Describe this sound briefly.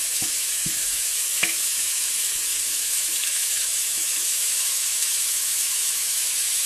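Vegetables frying in oil in a pot, a steady sizzle, as diced radish is tipped in by hand from a plate.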